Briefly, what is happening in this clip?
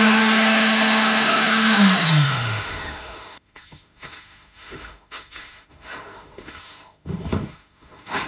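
Small electric palm sander running steadily, sanding fiberglass filler on a metal caravan side panel, with a motor hum under the rasp of the sandpaper that grows louder now and then.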